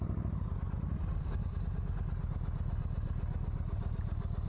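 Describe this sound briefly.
Yamaha V-Star 1300 V-twin engine running at road speed, heard from the rider's seat with steady wind noise.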